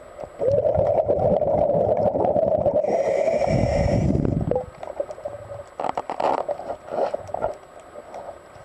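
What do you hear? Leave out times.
Scuba diver breathing underwater through a regulator.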